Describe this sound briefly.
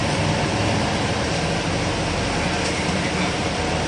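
Double-decker bus under way, heard from inside its upper deck: a steady low engine drone with road noise and a few faint clicks from cabin rattles.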